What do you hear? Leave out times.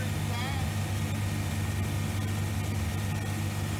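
Nova 2 hot-water pressure washer's electric motor and plunger pump running steadily with a loud, even hum.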